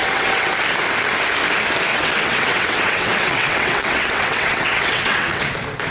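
A crowd applauding steadily, then dying away near the end.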